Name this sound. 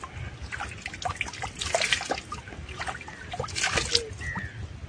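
water splash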